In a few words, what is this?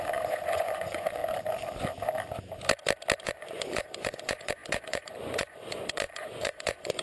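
paintball marker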